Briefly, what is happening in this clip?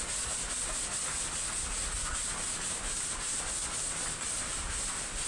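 Blackboard duster rubbing chalk off a chalkboard in quick, regular back-and-forth strokes.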